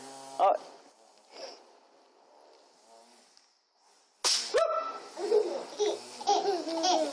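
Two sharp cracks from bang snaps (snap pops) going off about four and a half seconds in, a fraction of a second apart, followed by a baby laughing.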